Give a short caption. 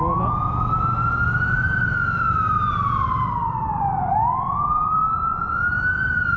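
An emergency vehicle's siren sounding a slow wail.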